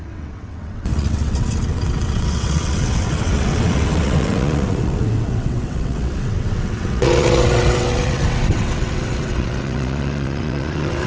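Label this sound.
motorcycle exhaust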